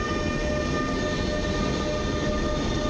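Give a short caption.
Bombardier Traxx EU47 electric locomotive pulling away with a double-deck train, its traction equipment giving a steady electric whine of several pitches that fades as the coaches roll past with a constant rumble of wheels on rail.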